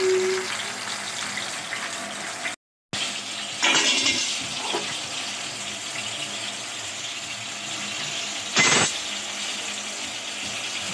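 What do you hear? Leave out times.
Marinated chicken and vegetable skewers sizzling steadily on a hot ridged grill pan, with a few sharp clicks of metal tongs against the pan.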